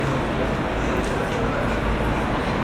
cyclists, passers by, taxis
the city, the country & me: july 7, 2012
Berlin, Germany, 7 July 2012